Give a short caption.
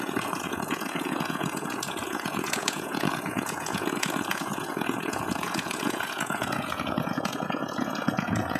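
Water from a hydraulic ram pump's 3/4-inch output pipe pouring out and splashing steadily, with many small irregular ticks. It is a fairly large flow, a sign that the pump is delivering well.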